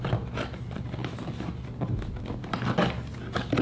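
Cardboard lens box being handled and opened by hand: irregular scrapes, rubs and crinkles as the box slides out of its sleeve and its flap is pulled open.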